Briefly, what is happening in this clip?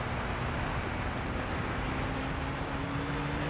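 Yamaha Fazer motorcycle at riding speed, with heavy wind rush over the microphone.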